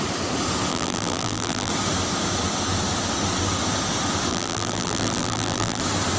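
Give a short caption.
Waterfall in spate after heavy rains: a cascade rushing over and between large boulders, a steady unbroken roar of water.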